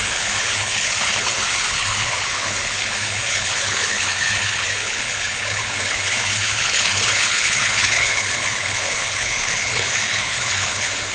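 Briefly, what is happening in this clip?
Battery-powered toy train engines running on plastic track: a steady whirring hiss of small motors and wheels that swells and fades slightly.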